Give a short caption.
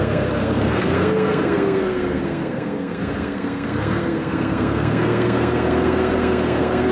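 Swaraj tractor's diesel engine running steadily under load while pulling a three-bottom mouldboard plough.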